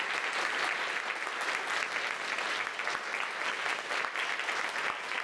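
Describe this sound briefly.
Audience applauding steadily, a dense patter of many people's hand claps.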